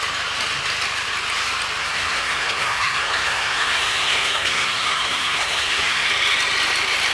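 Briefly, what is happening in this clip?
Several battery-powered Plarail toy trains running on plastic track: a steady whir of small motors and wheels.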